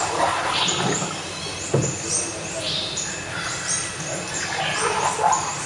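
Birds chirping: short, high, falling chirps repeating quickly throughout, over a faint background hiss, with a soft knock about one and a half seconds in.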